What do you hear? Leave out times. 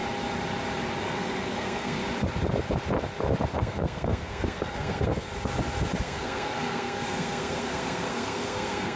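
Spray booth fan running with a steady hum, under the hiss of a compressed-air spray gun spraying paint.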